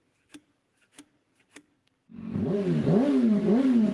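A few light clicks, then from about halfway an engine revved in quick blips, its pitch rising and falling about four times.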